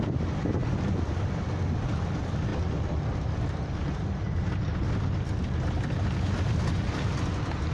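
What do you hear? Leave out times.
Steady engine and road rumble of a moving bus, heard from a window seat inside, with some wind noise on the microphone.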